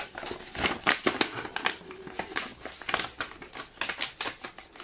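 A sheet of paper being folded into a paper airplane, its creases pressed down by hand: quick, irregular crinkling and rustling.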